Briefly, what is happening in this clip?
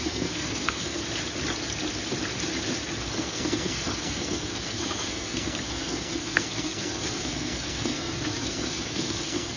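Steady rain falling onto a wet, puddled walkway.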